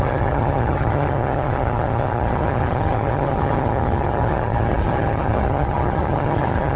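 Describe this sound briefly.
Yamaha MT-15's 155 cc single-cylinder engine running steadily as the bike cruises in fifth gear, with no big changes in revs.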